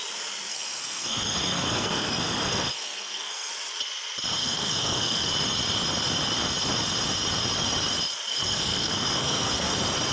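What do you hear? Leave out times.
Handheld angle grinder with a cutting disc grinding the edge of a sink cut-out in a granite countertop: a steady high motor whine over a gritty grinding noise. The grinding noise drops away briefly several times while the whine carries on.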